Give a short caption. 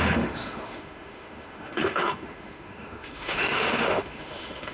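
A metal rod scraping and clinking on charcoal embers and a clay pot as leftover coals from a mud stove are pushed into the pot, in three short bursts over quiet. Before that there is a steady outdoor background hum with scattered clicks.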